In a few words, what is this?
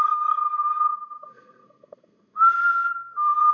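whistling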